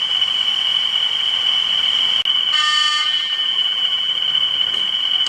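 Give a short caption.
DCC sound-fitted model diesel locomotives running, their sound decoders giving a steady high-pitched whistle.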